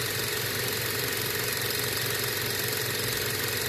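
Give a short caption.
Inverter-drive heat pump compressor running on a VFD with a steady mechanical hum.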